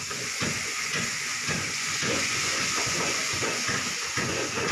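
Coconut milk poured into a hot wok of frying rendang spice paste, sizzling with a steady hiss.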